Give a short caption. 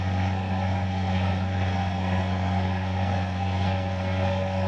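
Caterpillar excavator's diesel engine running steadily under load while digging and loading dirt.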